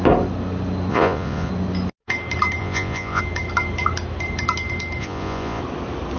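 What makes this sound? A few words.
spoon in glass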